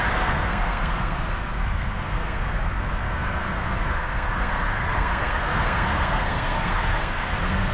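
Steady low rumble of road and engine noise from a car driving, heard inside the cabin. A faint steady hum joins near the end.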